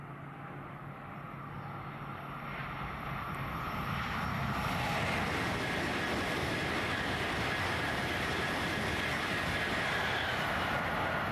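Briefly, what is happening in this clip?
Eurostar Class 374 (e320 Velaro) high-speed electric train passing at speed.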